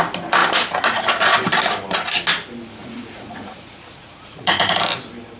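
Metal fly-tying tools, hackle pliers and a bobbin holder, clinking and clattering for a couple of seconds as they are handled, then a short burst of noise about four and a half seconds in.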